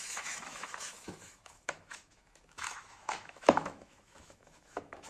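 Paper rustling as the page of a printed textbook is lifted and turned by hand. There is a soft continuous rustle at first, then a few short crisp flaps and clicks of the page, the loudest just before three and a half seconds in.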